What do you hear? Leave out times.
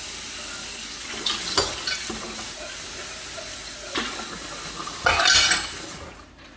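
Kitchen tap running into a sink while a glass bowl is washed by hand.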